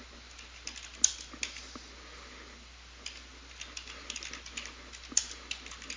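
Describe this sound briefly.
Computer keyboard typing.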